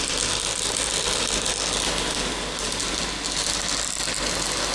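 Small electric model tram running along its track, its motor and gears whirring steadily with a fine rapid clicking and rattling of the wheels on the rails.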